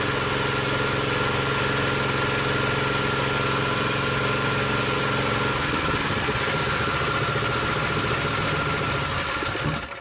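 Brand-new Harbor Freight Predator 212 cc, 6.5 hp single-cylinder four-stroke engine running on its first start, its running note changing about five and a half seconds in, then shut off and dying away near the end.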